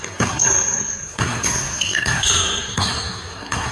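Basketball bouncing on a hardwood gym floor in a few irregular thuds, with sneakers squeaking in short high chirps.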